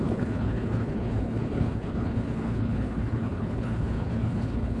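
Propeller aircraft engine running, a steady drone.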